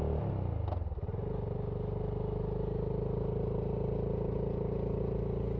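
BSA Gold Star 650's single-cylinder engine on the move. Its revs fall over the first second or so, then it runs at a steady engine speed.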